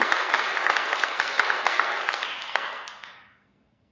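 Audience applauding, the clapping fading out about three and a half seconds in.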